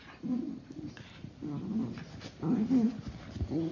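Two schnauzers, a miniature and a giant, play-fighting and making short growly grumbles and whines in several bursts.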